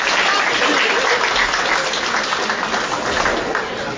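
Audience applauding steadily, easing off a little near the end.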